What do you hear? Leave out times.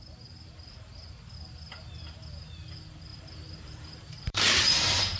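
A cordless impact wrench runs in two short bursts.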